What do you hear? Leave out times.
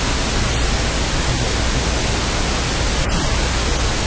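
Steady, even hiss like static, with no speech to be heard.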